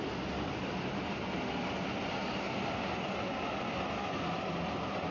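Sydney Trains double-deck electric train moving along the station platform: a steady rumble of wheels and running gear, with a faint whine from the motors.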